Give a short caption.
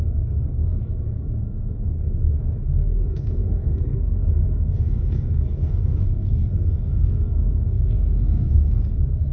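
Inside a moving car's cabin: a steady low rumble of engine and road noise while driving slowly through town.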